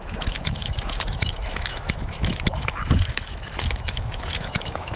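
Walking noise picked up by a chest-strapped GoPro: many irregular clicks and scrapes from the mount and clothing rubbing, and footsteps on a concrete sidewalk, over a low rumble.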